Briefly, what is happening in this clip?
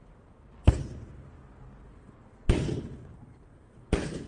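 Boxing gloves smacking into focus mitts.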